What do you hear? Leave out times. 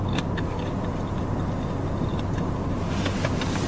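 Close-up chewing of a fried chicken sandwich, with small wet mouth clicks, over a steady low car-cabin hum.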